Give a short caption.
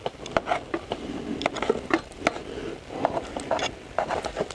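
Irregular clicks, taps and light clatter of cooking gear being handled.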